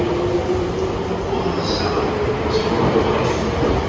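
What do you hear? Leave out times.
JR East 651 series 1000-subseries electric train pulling out at low speed, its cars rolling past with a steady rumble of wheels on the rails.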